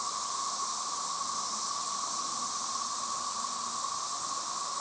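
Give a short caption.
Steady hiss of stream water heard from underwater, with a constant mid-pitched hum running through it.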